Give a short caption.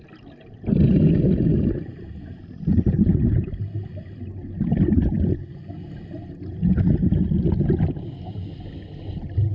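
Scuba regulator breathing underwater.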